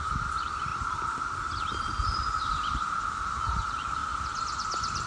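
Chorus of Brood IX periodical cicadas: a steady, unbroken drone. Short bird chirps sound over it, and a fast high trill comes in near the end. Underneath is a low, irregular rumble.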